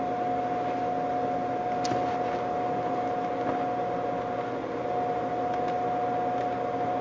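A motor-driven blower running steadily, a constant mid-pitched whine over an even whoosh, with a couple of faint light ticks.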